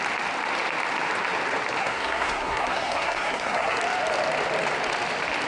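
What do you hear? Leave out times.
Audience applauding: many hands clapping steadily, with individual claps standing out.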